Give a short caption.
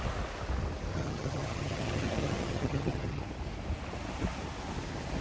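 Gusty wind blowing across the microphone as an uneven low rumble, over the wash of choppy waves.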